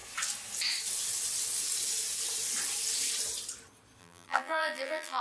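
Bathroom sink faucet running into the basin: the water starts suddenly just after the start, runs steadily and loudly, and stops about three and a half seconds in.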